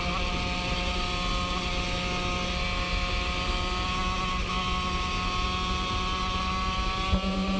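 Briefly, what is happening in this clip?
Yamaha two-stroke kart engine, the KT100 class engine, running at high revs.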